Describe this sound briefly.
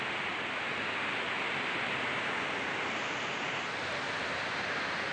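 Muddy floodwater rushing and cascading down a rocky embankment in heavy rain: a loud, steady hiss of water.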